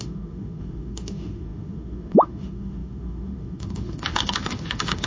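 A single short 'bloop' that rises quickly in pitch, the loudest sound, about two seconds in. Near the end comes a quick run of typing on a laptop keyboard, lasting about a second and a half.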